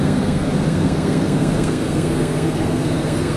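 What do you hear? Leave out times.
Inside a Great Western Railway diesel multiple-unit train under way: a steady engine drone and running noise filling the carriage.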